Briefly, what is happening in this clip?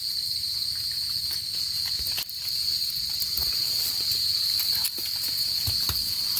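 A steady, high-pitched drone of insects calling, with scattered faint clicks and rustles from hands and a tool working in damp leaf litter and soil.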